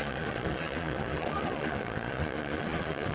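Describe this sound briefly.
Steady engine and road noise from a moving two-wheeler in city traffic, with other scooters and cars passing close by.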